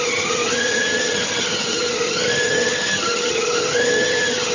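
Cordless stick vacuum cleaner running on carpet: a steady motor whine with a higher tone that rises and falls about every second and a half as the floor head is pushed back and forth. Its filter has been washed, so it pulls plenty of air. The motor starts winding down at the very end.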